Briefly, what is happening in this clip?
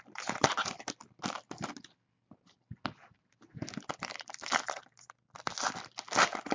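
Shiny trading-card pack wrappers from a box of Donruss basketball cards being torn open and crinkled by hand, one pack after another.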